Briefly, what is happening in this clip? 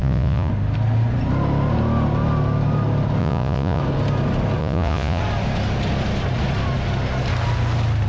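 Kawasaki Teryx side-by-side's V-twin engine running under way on a dirt trail, heard from the open cab with tyre and wind noise.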